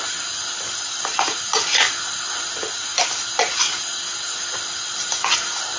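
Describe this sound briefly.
Metal tablespoon tapping and scraping against a plate and a plastic bowl as custard powder is spooned in: a string of light, irregular clicks and taps.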